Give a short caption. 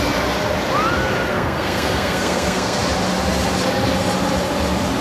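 Churning white water rushing through a water ride's channel, a loud, steady roar of noise with a faint steady mechanical hum under it. A couple of brief, high squeaky tones rise and fall over it.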